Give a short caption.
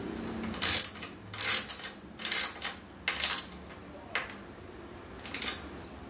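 Ratchet wrench clicking as it tightens the pivot bolts of bicycle rim-brake arms onto the frame's brake bosses.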